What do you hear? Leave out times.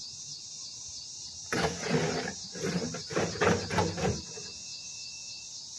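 Steady insect chorus with a fast, even pulsing trill, broken by two spells of loud scraping strokes: a hoe working concrete mix in a wheelbarrow.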